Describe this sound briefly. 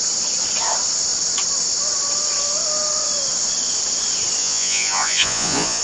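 Steady, high-pitched chorus of insects, with a few faint chirps over it.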